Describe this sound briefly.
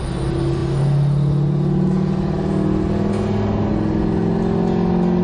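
Truck engine pulling a heavy load and accelerating, its pitch rising slowly and steadily, with road and wind noise.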